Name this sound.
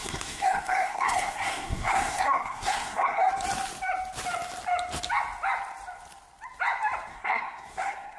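dog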